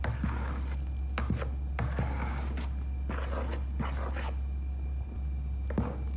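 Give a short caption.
Flour and water being mixed by hand into bread dough in a bowl: soft rustling and squishing of the dough, broken by a few sharp knocks of a metal spoon against the bowl, over a steady low hum.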